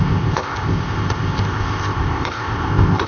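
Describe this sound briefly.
A single axe hewing a split red oak board.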